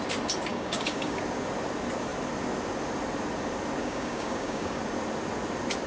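Scale-model traction lift's DC motor and worm-gear sheave drive running steadily as the car travels. A few sharp clicks about half a second in, and one more near the end.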